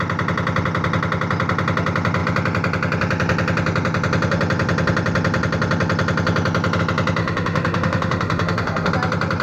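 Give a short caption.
The boat's small inboard diesel engine running at a steady speed, a fast, even knocking beat that does not change.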